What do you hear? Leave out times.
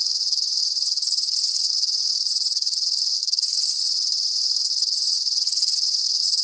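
Summer field ambience of chirping insects.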